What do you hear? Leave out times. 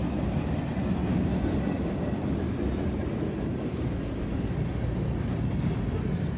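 Freight train cars rolling past close by: steady rumble of steel wheels on the rails.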